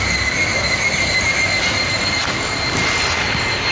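Insects drone steadily at a high pitch, with a faint click about two and a half seconds in.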